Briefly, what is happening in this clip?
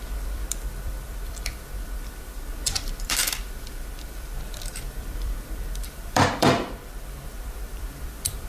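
Small metal parts of a Fratelli Facchinetti half euro cylinder lock clicking and clinking as it is taken apart by hand.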